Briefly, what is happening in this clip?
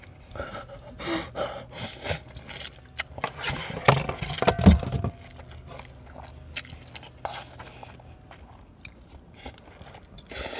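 A person eating cup instant ramen close to the microphone: several long noodle slurps among steady wet chewing and small mouth clicks.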